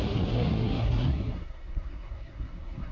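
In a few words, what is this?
wind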